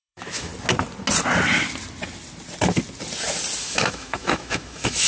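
Plastic car interior trim pieces being handled and fitted: a few scattered sharp clicks and knocks with faint rustling in between, after a moment of dead silence at the start.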